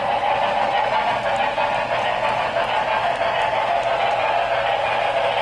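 HO scale model freight cars rolling past on the track: a steady rolling noise of small wheels on the rails.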